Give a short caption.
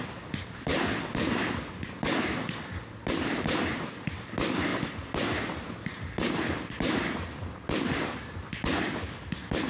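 Fireworks display: aerial shells bursting with sharp bangs, each trailing off in an echo.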